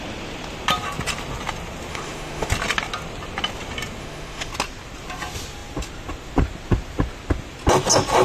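Hand work on wood: scattered knocks and scrapes, then, about seven and a half seconds in, a quick run of rubbing strokes, about five a second, lasting some two seconds.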